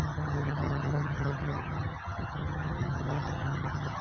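Steady rumble of road traffic, a loud low drone with a short dip about two seconds in.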